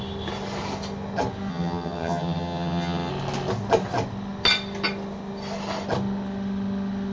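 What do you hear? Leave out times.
Fly ash brick-making machine's electric motor running with a steady hum, with irregular sharp metal knocks and clanks as the press is worked and struck with a hammer.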